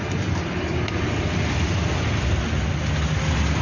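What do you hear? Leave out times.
A TFS (Tramway Français Standard) tram rolling past on its rails, a rising and falling running noise.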